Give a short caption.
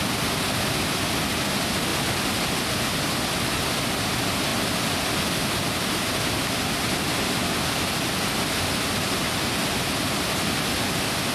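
Waterfall: white water pouring down a rock slope into a pool, a steady, unbroken rush of water.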